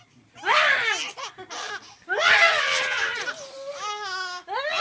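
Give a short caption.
A baby laughing in several short bursts.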